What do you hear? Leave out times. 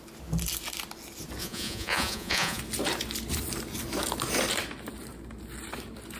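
A crayon's paper wrapper being peeled and torn off.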